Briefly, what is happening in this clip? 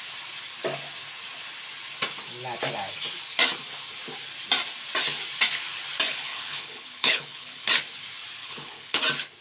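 A metal spatula scrapes and clinks irregularly against a steel wok as pork and string beans are stir-fried, over a steady frying sizzle.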